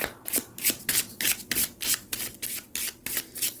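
A deck of tarot cards being shuffled by hand: a quick, irregular run of soft card slaps and riffles, about three or four a second.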